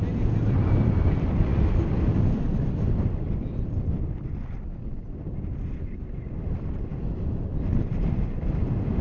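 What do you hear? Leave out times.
Wind buffeting the microphone of a camera carried through the air on a paraglider in flight.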